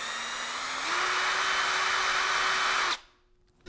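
Electric drill spinning a 3/8-inch-shank twist bit in a drill extension, the bit turning free in the air with no load. The motor whine steps up in pitch about a second in, holds steady, then stops shortly after three seconds.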